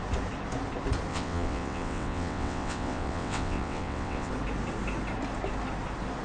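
Cloth duster rubbing across a whiteboard as it is wiped clean, with scattered light clicks and knocks.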